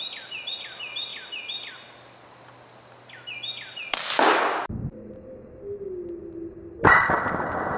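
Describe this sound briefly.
A few short, repeated high chirps.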